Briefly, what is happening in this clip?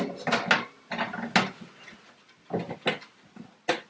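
Clear plastic hamster cage and its wire-grille top being handled and fitted together: a string of irregular short plastic knocks and clatters.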